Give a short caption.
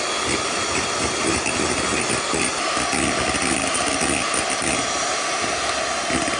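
Electric hand mixer with twin beaters whipping egg whites and sugar in a glass bowl into meringue.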